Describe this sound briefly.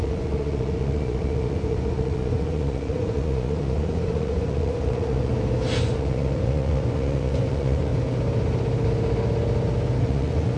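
Seibu 2000 series electric train running, heard from inside the car. Its motor and gear whine rises in pitch as the train picks up speed, over a low rumble of wheels on rail and a steady tone.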